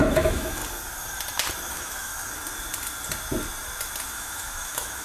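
Steady hiss of a gas hob burner heating oil in a seasoned wok. A metal ladle clanks against the wok a few times about half a second in, with lighter clicks later.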